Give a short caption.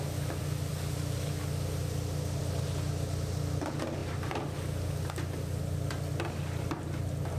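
Dried bugak chips, coated in glutinous rice paste, hit a deep fryer of hot oil and sizzle and crackle loudly and continuously as they puff up, while mesh strainers stir them, with a few sharper knocks. A steady low hum runs underneath.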